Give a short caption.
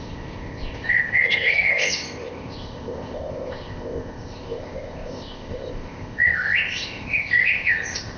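Birdsong.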